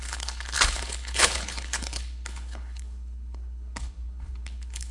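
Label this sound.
card pack wrapper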